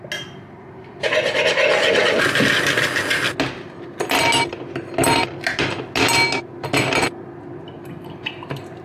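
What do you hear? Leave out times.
Kitchen handling sounds of bowls, a steel saucepan and utensils.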